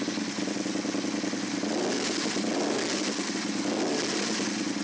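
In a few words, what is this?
motorcycle engine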